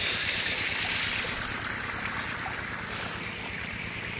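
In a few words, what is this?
stream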